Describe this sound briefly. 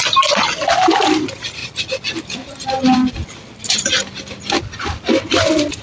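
Plastic cups and dishes being hand-washed in a plastic basin of water: irregular splashing and scrubbing.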